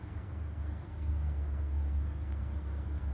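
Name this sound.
rumble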